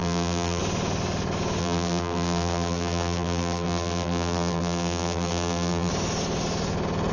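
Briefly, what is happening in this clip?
Gravity-feed cup spray gun spraying gelcoat at about 50 PSI: a loud hiss of air in passes, broken off briefly several times as the trigger is let go, over a steady low machine hum.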